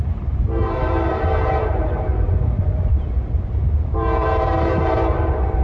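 Diesel locomotive air horn of an approaching CSX freight train sounding two blasts of about a second each, a third starting right at the end, over a low rumble that grows louder as the train comes closer.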